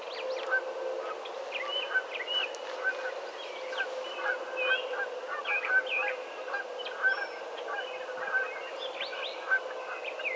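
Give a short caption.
A dense outdoor chorus of birds calling, many short calls overlapping without pause, over a steady low hum.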